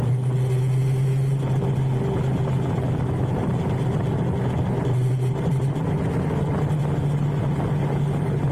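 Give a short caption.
Electric motorbike cruising at a steady speed: a steady hum from its electric motor, mixed with wind and road noise.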